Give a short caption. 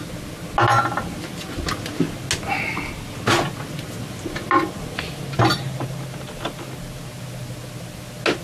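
Scattered sharp clicks and knocks as the plastic body of a Husqvarna 350 chainsaw is handled and tipped over on a wooden bench and its caps are taken off and set down.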